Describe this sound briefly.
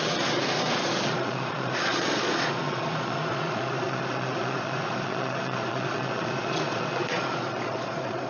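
Multi-wheel pipe buffing machine running, a dyed briar pipe bowl held against its spinning felt wheels: a steady whirring rush.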